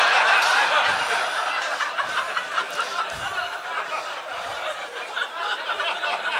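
Comedy club audience laughing at a punchline, loudest at the start and slowly dying away.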